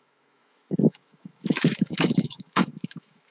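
Handling sounds of a clear plastic tube holding a rolled canvas as it is picked up and moved: short rustles and knocks, thickest in the second half, mixed with some low spoken sounds.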